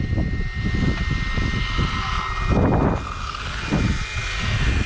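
Arrma Typhon 8S RC buggy's brushless motor and drivetrain whining at speed, swelling into a loud rush as it comes past about three seconds in. Heavy wind rumble on the microphone throughout.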